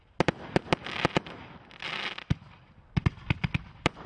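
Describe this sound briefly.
A consumer firework barrage cake ('21st Century Barrage') firing continuously.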